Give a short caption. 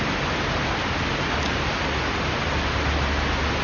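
Steady rush of a nearby river, with a few faint crackles from a wood campfire scattered through it.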